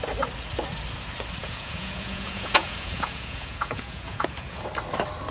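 Greens stir-frying in a pan: a steady sizzle with scattered clicks and scrapes of a metal utensil against the pan, and one sharper clack about two and a half seconds in.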